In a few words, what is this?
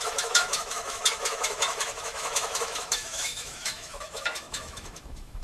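whisk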